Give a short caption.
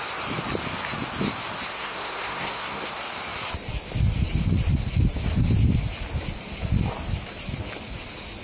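Steady high-pitched chorus of cicadas.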